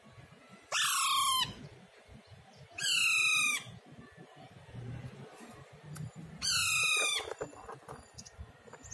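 Young Alexandrine parakeet squawking: three loud, harsh calls, each under a second long, a couple of seconds apart.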